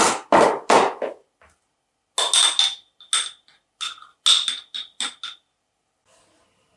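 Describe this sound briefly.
Metal spoon scooping thick brownie batter from a ceramic bowl and knocking it off against small glass jam jars: short clusters of clinks, taps and scrapes, some with a ringing glassy tone.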